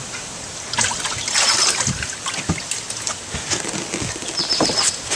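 Water splashing and dripping as smallmouth bass are lifted out of a boat's livewell, with a few sharp knocks in among the splashing.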